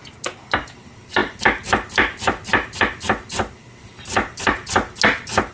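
Kitchen knife chopping on a plastic cutting board, mincing ginger: about twenty quick, sharp knocks at roughly four a second, with a brief pause near the middle.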